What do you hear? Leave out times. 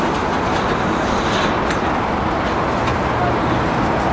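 Steady outdoor street noise of road traffic, with a low engine hum underneath.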